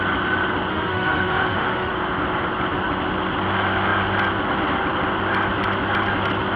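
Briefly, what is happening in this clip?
Antique farm tractor's engine running as the tractor drives along a road, heard from on board.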